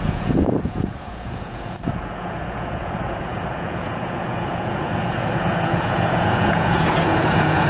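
Articulated city tram running on street track, getting steadily louder as it approaches and draws alongside, with a steady low hum that strengthens near the end. There are a few knocks about a second in and a sharp click about seven seconds in.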